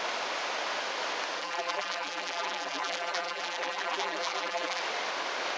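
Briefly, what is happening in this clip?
Brown floodwater rushing in a fast, churning torrent and pouring over low walls, a steady, loud roar of water with no breaks.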